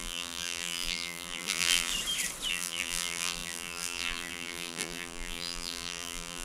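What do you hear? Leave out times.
Small wild birds chirping in short calls, with a few faint clicks.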